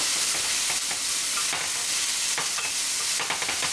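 Asparagus pieces sizzling as they sauté in a stainless steel frying pan. A utensil stirring them makes irregular clicks and scrapes against the pan.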